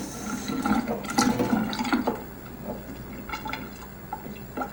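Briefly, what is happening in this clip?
Metal tools and parts clinking and knocking in a stainless steel kitchen sink during a repair of the leaking sink.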